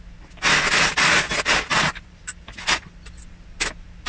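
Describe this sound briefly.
Loose Lego bricks clattering and rattling as a hand rummages through a plastic storage tub full of pieces. The rummaging comes in three spells with short quiet gaps between them, and the last spell is the longest.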